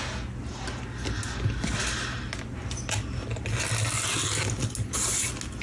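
Rotary cutter scraping as it slices along an acrylic ruler on a cutting mat, with paper handled and shifted, and a sharp knock near the end as something is set down on the mat.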